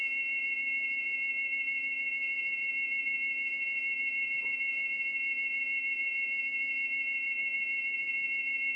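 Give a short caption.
Two steady high test tones a little apart in pitch, played from a test record's arm–cartridge resonance track by a Grado Reference Platinum cartridge on a Rega RB300 tonearm, with a slight warble. This is the 7 Hz band of the test, just below the arm–cartridge resonance, which lies around 8 Hz.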